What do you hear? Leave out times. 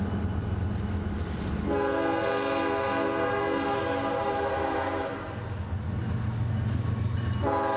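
Diesel locomotive's multi-chime air horn sounding a series of blasts, mostly long with a couple of short ones, as the train passes. A low engine rumble runs underneath.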